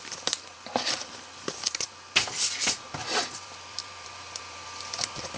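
Trading cards and a thin plastic card sleeve handled: a scatter of small clicks, taps and rustles of card stock and plastic, the sharpest about two seconds in.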